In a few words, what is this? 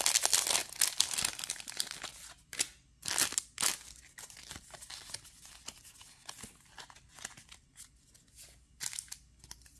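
card pack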